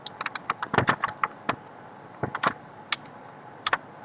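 Typing on a computer keyboard: a run of irregular keystrokes, a short pause about halfway through, then a few single taps near the end.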